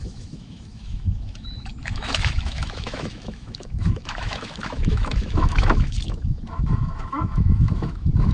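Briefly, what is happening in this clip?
A hooked bass splashing and thrashing at the surface as it is fought to a small boat and swung aboard, with water sloshing and short knocks against the hull.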